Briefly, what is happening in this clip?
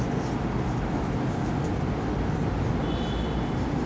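A marker writes on a whiteboard over a steady low background rumble and hiss.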